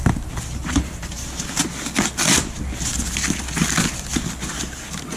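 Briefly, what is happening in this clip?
Cardboard box being cut and torn open by hand: irregular rips, scrapes and knocks as the flaps are pulled back.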